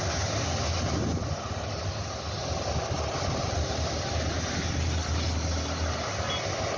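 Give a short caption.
Busy road traffic passing close by.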